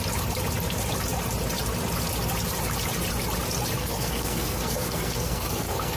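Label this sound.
fountain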